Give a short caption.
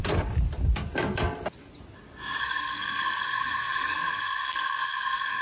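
Clicks and knocks of a metal propane camp stove and its cylinder being handled, with a few short bird chirps.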